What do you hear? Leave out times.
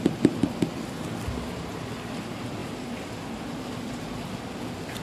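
Handling noise as the sneakers are moved and set down: a quick run of about seven light knocks, over steady background hiss.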